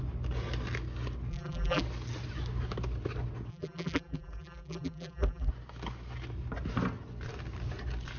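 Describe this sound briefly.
A cardboard shipping box being cut open with a folding utility knife and its flaps pulled back: scrapes, rustles and small knocks, over a steady low hum.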